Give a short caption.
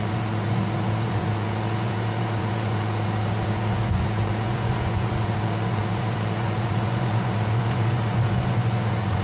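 Steady mechanical hum of a running motor, holding several even tones, with a few light knocks.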